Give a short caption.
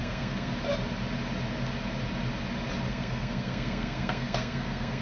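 Kitchen range hood fan running with a steady hum, over which dishes and utensils clink a few times.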